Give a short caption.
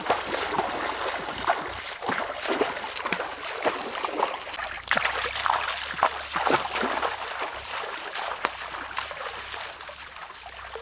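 Water splashing and sloshing as a person wades barefoot through a shallow stream, each step kicking up water.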